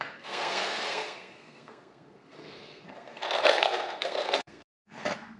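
Wooden 2x4 boards being handled and shifted against each other: two bursts of scraping and shuffling, the second louder with a few sharp clicks.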